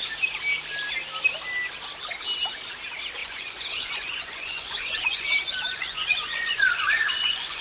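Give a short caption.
Many birds calling together in tropical rainforest, a dense mix of short chirps and whistles. Louder swooping calls stand out several times.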